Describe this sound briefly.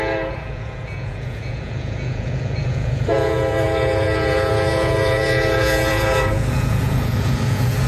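Freight train led by a CSX SD70MAC diesel locomotive sounding its horn for a grade crossing.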